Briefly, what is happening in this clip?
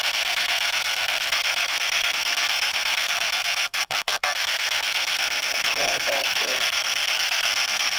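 Steady radio static hiss, cut a few times by brief dropouts to silence, with faint fragments of voice showing through now and then.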